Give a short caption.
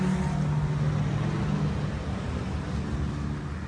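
Honda City with an aftermarket exhaust driving.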